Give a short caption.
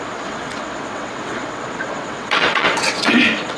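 Crisp panipuri (golgappa) shells being cracked open with the fingers and bitten.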